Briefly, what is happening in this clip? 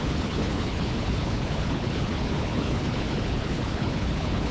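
Waterfall pouring, a loud, even rush of water that holds steady throughout.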